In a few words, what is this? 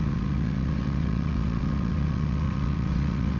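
engine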